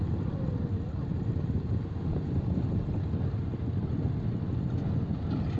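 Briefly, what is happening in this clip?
Motorcycle engine running steadily at low speed over a rough dirt road, heard from the rider's own bike.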